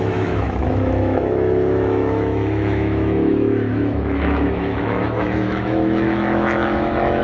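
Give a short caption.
Winged sprint car with a crate engine running hard on its qualifying laps. The engine note rises and falls over and over as it goes around the oval.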